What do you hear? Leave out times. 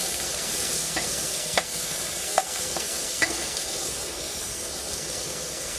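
Chopped tomatoes, green chillies and onions with bay leaves sizzling steadily in hot oil in a non-stick kadai while a spatula stirs them.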